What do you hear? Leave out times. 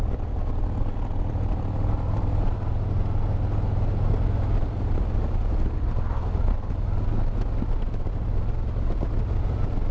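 Harley-Davidson touring motorcycle's V-twin engine running steadily at cruising speed, with wind and road noise, picked up by a camera on the handlebars.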